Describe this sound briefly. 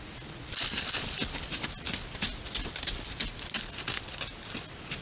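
Waterbuck hooves stepping and scuffing on dry, bare ground close to a trail camera: near silence.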